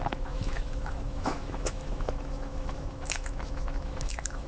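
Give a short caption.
Close-miked eating sounds: chewing and biting with many irregular mouth clicks, as a cream sponge cake is spooned from a plastic cup and eaten. A steady low hum runs underneath.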